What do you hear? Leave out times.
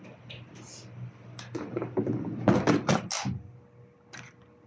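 Barber's tools being picked up and set down, clinking and knocking.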